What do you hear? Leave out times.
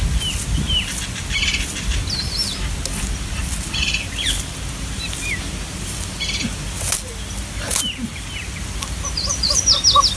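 Birds chirping.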